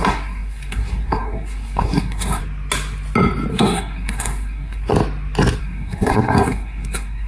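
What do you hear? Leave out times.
Stainless steel saucepan clinking and knocking as steamed rice is tipped and shaken out of it onto a ceramic plate, with irregular sharp knocks.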